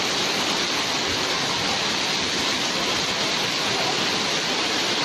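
Heavy downpour falling on tarpaulin awnings and a flooded pavement, with water streaming off the awning edges: a steady, even hiss of rain.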